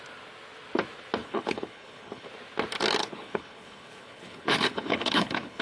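Small hand ratchet clicking as it turns a bolt on a truck's interior trim panel: a few separate clicks at first, then a fast run of clicks near the end as the ratchet is worked back and forth.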